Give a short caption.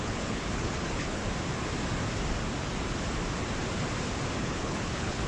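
Swollen mountain creek rushing through whitewater rapids below a waterfall.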